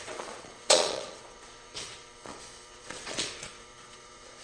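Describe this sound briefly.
Rotted wooden bed boards being dragged out of a pickup's stepside bed.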